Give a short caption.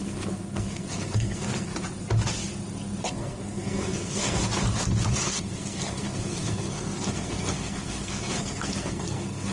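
Paper towels crinkling and rustling as hands press and pat a raw salmon piece dry. Scattered sharp clicks and taps run through it.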